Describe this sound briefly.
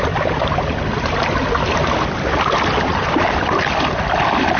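Shallow seawater sloshing and splashing around rocks as people wade through it, with scattered sharp clicks.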